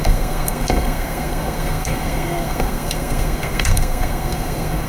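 A few faint, scattered clicks, the loudest about three and a half seconds in, over a low steady hum: metal multimeter probe tips tapping and sliding on the pins and solder joints of a circuit card.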